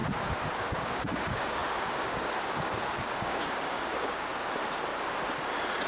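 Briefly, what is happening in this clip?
Steady rushing of wind through the trees and across the microphone.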